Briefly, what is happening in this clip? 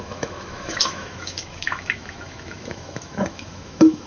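Beer pouring from a can into a glass in a thin stream, fizzing as the foam head builds.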